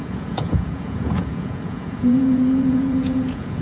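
Steady low rumble of a car and traffic, with two short clicks in the first second and a half. About two seconds in, a steady single-pitched tone is held for just over a second and is the loudest sound.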